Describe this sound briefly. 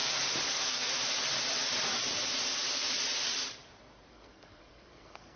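Loud, steady rushing hiss of pressurised gas being vented from a special-effects rig.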